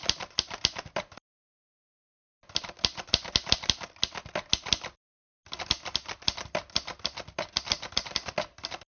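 Typewriter keys clacking in rapid, uneven runs, broken by dead silences of about a second and half a second, and stopping near the end.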